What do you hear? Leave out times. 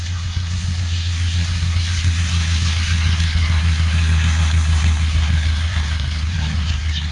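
Piston engine of a single-engine high-wing light plane running on a grass airstrip.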